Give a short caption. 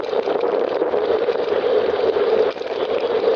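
Steady rushing wind and road noise from a bicycle moving along a city street, picked up by a bike-mounted camera's microphone.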